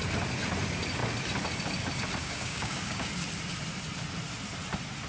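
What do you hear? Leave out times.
Steam locomotive hauling a train of coaches past close by.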